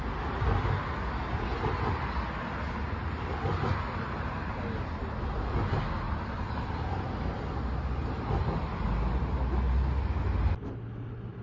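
Street traffic noise: a steady wash of passing cars with a strong low rumble. It drops suddenly to quieter street ambience about ten seconds in.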